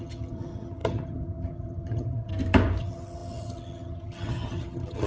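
A few light clicks and knocks of a power cord being handled and plugged into a power strip, the sharpest about two and a half seconds in, over a faint steady hum.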